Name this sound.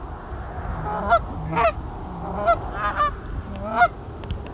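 goose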